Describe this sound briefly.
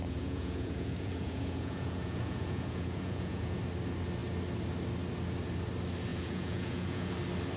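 An engine running steadily: a constant low drone that holds the same pitch and level throughout.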